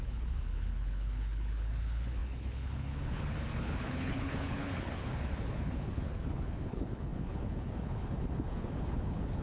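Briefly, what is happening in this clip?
Road and traffic noise of a Honda Odyssey minivan on the move, heard through a roof-mounted GoPro: a steady low rumble.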